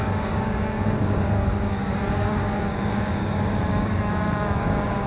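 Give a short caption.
Cheerson CX-20 quadcopter's motors and propellers humming loudly, heard close up from the camera it carries, the pitch wavering slightly as the motors adjust speed.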